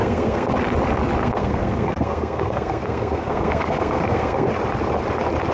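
A vehicle driving on a gravel road: steady engine and tyre noise with many small knocks and rattles, and wind on the microphone.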